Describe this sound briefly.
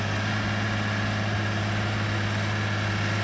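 New Holland T7040 tractor's six-cylinder diesel engine running steadily under load while pulling a plough.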